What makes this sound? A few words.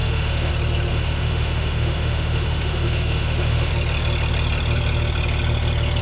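car engine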